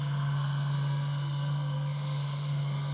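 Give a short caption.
A pulling tractor's engine running hard at high revs under load, its pitch sagging slowly.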